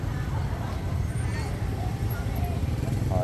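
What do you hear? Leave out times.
Busy street-market background: motor scooters riding slowly past over a steady low rumble, with snatches of people talking nearby.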